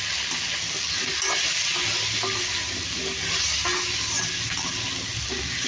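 Yellow pumpkin cubes sizzling in hot oil in a kadai while a spatula stirs them, with small scrapes and knocks of the spatula against the pan and a sharper knock about one and a half seconds in.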